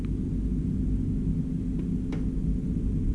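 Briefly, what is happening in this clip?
Steady low rumble with a constant hum underneath, and a few faint clicks from a plastic part being handled.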